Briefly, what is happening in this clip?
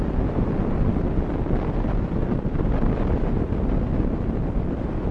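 Steady rushing, rumbling noise with no distinct events, heaviest in the low range: wind buffeting the microphone.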